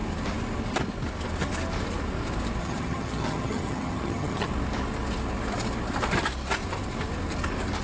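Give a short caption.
Kitchen clatter of pots, pans and dishes being handled, with frequent short knocks and clinks over a steady low rumble.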